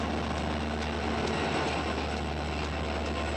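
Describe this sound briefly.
Diesel-electric freight locomotives, Conrail and CSX units, passing close by with their engines droning.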